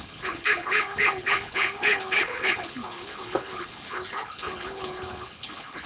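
Domestic waterfowl calling in a quick run of loud, repeated honking calls for about two seconds, then softer, drawn-out calls.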